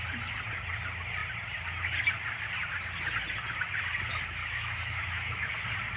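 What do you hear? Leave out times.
A large flock of 27-day-old broiler chickens in a closed shed, a dense continuous chatter of overlapping clucks and peeps, with a steady low hum underneath.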